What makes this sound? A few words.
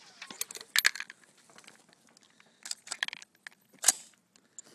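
rifle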